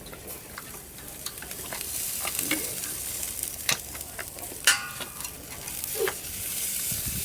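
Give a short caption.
Steak sizzling on a rail-mounted stainless steel propane kettle grill.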